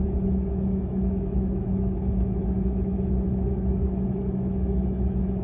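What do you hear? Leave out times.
Bombardier CRJ-200's rear-mounted GE CF34 turbofans heard from inside the cabin during taxi: a steady engine hum over a low rumble.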